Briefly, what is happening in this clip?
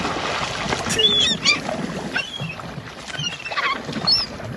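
A flock of gulls calling over the water: many short cries that slide up and down in pitch, overlapping and coming throughout, with splashing now and then as a sea lion thrashes a fish at the surface.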